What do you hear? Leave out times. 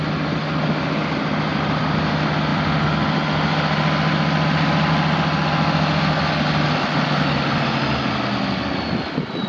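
A 1980 International 1086 tractor's six-cylinder diesel engine running steadily.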